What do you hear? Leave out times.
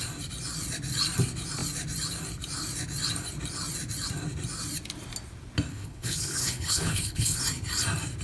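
Knife blade scraping in quick, short sharpening strokes across the 2000-grit side of a Venev bonded diamond stone.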